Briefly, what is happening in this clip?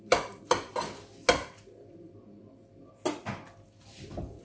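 Metal spoons clinking and scraping against a stainless steel pot while stirring drained pasta: a string of sharp knocks, a couple of loud ones early.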